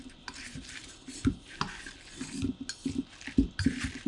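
Wooden chopsticks tossing pieces of toasted thick fried tofu (atsuage) in a dressing in a stainless steel bowl: irregular clicks of the chopsticks against the metal, with soft scraping. It stops abruptly near the end.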